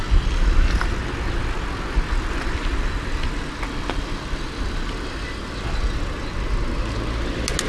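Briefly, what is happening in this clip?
Road traffic noise: a steady low rumble.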